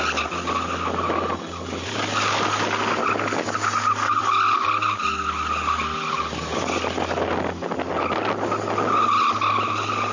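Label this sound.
tyre squeal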